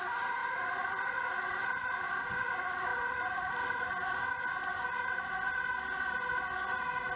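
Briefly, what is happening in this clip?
Dutch ambulance's two-tone siren, stepping back and forth between a high and a low note over engine and traffic noise.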